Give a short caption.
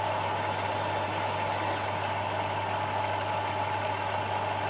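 Small bench metal lathe running steadily at speed, a constant hum with a higher steady whine from its motor and drive, while a small drill in the tailstock cuts dry into a spinning brass workpiece.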